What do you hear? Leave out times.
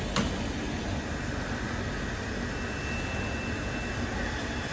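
Steady low background rumble of a cinema lobby's room noise.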